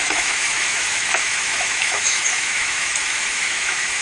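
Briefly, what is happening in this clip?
European starlings feeding at a hanging garden bird feeder: scattered clicks and taps over a steady hiss.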